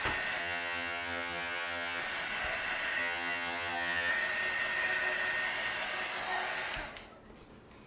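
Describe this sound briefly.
Electric hot-air blower running steadily with a faint high whine, blown over wet acrylic pour paint to pop the air bubbles.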